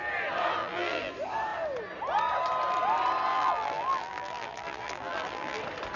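Crowd of protesters shouting and cheering, with several long, high cries held for about a second each near the middle and scattered claps towards the end.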